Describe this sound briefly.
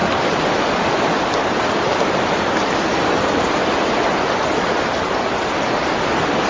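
Steady rushing noise like running water, even and unbroken.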